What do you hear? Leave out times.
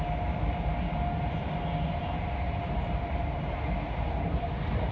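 Moving train heard from inside the carriage.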